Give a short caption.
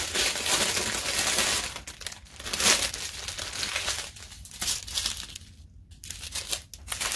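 Small plastic zip-top bags of diamond-painting drills crinkling and rustling as they are picked up and handled, in stretches broken by a few brief pauses.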